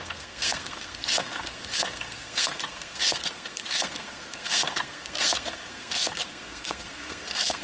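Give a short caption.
Kitchen knife slicing a head of green cabbage into thin shreds on a wooden stump chopping board.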